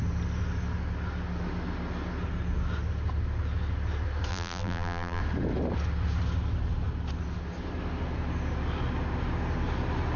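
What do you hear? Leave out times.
Heavy truck diesel engine idling steadily.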